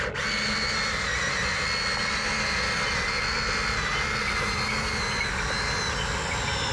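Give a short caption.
Small electric motors of remote-control toy vehicles whining, the pitch rising and falling over and over as they speed up and slow down. The sound breaks off and resumes several times.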